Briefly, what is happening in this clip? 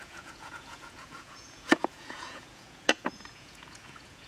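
Kitchen knife working a large cucumber on a wooden cutting board.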